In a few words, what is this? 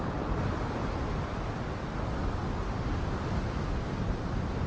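waves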